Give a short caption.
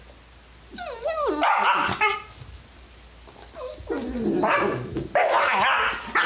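Two puppies playing tug-of-war over a chew toy: soft chewing and scuffling first.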